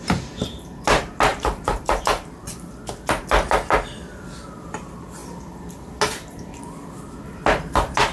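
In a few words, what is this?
knife chopping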